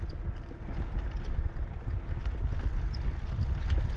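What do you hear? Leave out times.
Wind buffeting the camera microphone with tyre rumble from a bicycle rolling over rough asphalt, an uneven low rumble with small light ticks and rattles.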